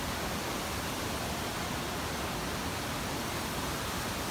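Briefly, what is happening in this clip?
Steady loud rush of water from a FlowRider surf simulator, a thin sheet of water pumped at speed up a padded slope.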